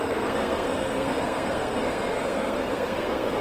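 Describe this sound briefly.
CSX freight train's cars rolling away on the track: a steady rumble of steel wheels on rail that slowly fades as the train recedes.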